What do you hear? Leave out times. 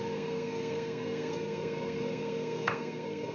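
A motor hums steadily at one fixed pitch throughout.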